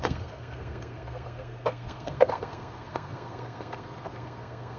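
A few scattered sharp metallic clicks and knocks, the loudest about two and a half seconds in, from a socket wrench and 10mm bolts being worked as a scooter's front fender is unbolted, over a steady low hum.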